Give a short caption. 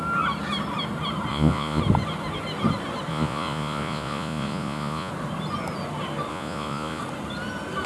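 Many birds giving short calls over and over in an ongoing chorus, over a low steady hum.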